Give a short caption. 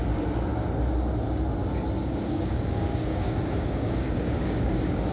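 A field of dirt late model race cars with V8 engines running hard around a dirt oval. Their engines merge into one steady, continuous drone as the pack circles the track.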